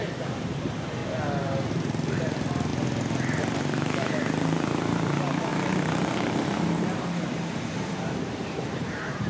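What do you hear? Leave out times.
Street ambience of steady traffic, a low engine hum running throughout.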